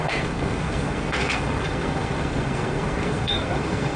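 Key being turned in a mid-to-late-1800s wrought-iron Viennese puzzle padlock: a few faint metallic clicks from the lock's mechanism, two just after the start and one about a second in, then a short metallic ping near the end.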